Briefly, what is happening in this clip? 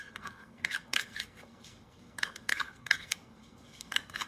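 A utensil scraping and tapping thick sour cream out of a measuring cup into a bowl: about a dozen short, sharp clicks and scrapes at an uneven pace.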